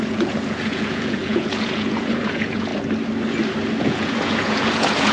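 Water sloshing against a small skiff's hull, with wind on the microphone and a faint steady low hum underneath.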